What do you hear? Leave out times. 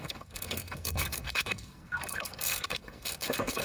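Metal hand tools, a socket ratchet and a wrench, clinking, clicking and scraping irregularly as they are handled and set onto the bolts, with a few sharper metal clinks.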